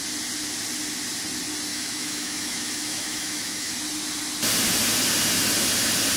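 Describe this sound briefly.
GE90-115B turbofan on a Boeing 777-300ER running on the ground.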